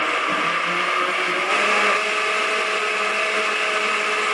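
Countertop blender running at full speed, loud and steady, blending fruit, greens and water into a thick smoothie.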